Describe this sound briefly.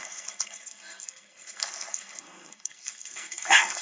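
Dogs swimming in a small backyard pool, the water sloshing and splashing as they paddle.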